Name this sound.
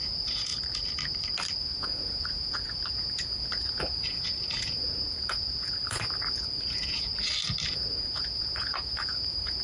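cat eating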